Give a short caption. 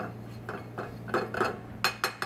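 Spatula stirring and scraping flour and butter against a stainless steel pot while cooking a white roux.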